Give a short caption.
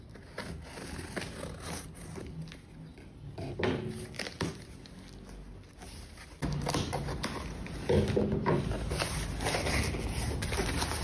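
Scissors scraping and cutting through packing tape on a cardboard box.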